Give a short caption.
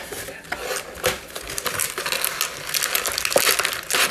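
Wrapping being torn off a Panini Mosaic Fast Break trading card box.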